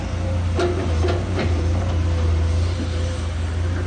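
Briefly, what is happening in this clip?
Komatsu PC210 excavator's diesel engine running under load with a steady drone and a steady tone above it, broken by a few sharp knocks as the bucket works the soil.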